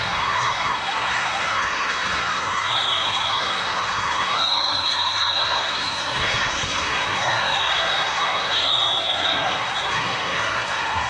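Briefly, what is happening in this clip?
Busy volleyball hall with several courts in play: a steady murmur of spectators and players, volleyballs being hit and bounced, and, several times, a short high whistle tone.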